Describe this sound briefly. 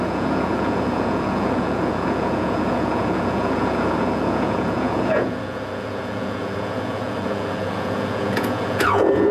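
Metal lathe running steadily with a motor and gear hum while a carbide threading insert cuts an 11 TPI thread in bronze, cleanly and without chatter, the work held on a tailstock centre.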